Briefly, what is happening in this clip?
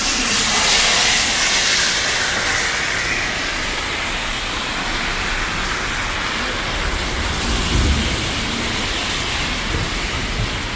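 Traffic on a rain-wet city street: tyres hissing on the wet road as vehicles pass, swelling and fading several times, over a steady hiss of rain.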